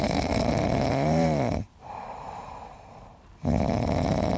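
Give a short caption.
A sleeping Pomeranian puppy snoring.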